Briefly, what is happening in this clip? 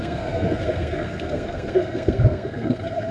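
Underwater sound of a scuba diver's exhaled air bubbles gurgling up from the regulator, over a rough underwater hiss with scattered sharp clicks.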